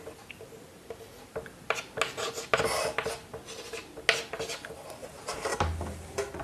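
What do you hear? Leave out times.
Chalk scratching on a chalkboard as straight lines and arrows are drawn along a wooden ruler: many short scratches and taps.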